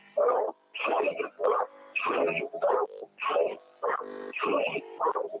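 Voices over a telephone line, thin and cut off in the highs, talking without a break, with a steady buzzing hum in the pauses between words.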